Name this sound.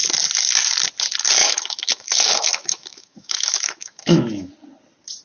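card pack wrapper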